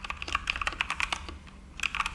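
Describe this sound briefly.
Typing on a Dareu EK807G wireless mechanical keyboard with Dareu Brown tactile switches lubed with Krytox 205g0 and modded stock stabilizers.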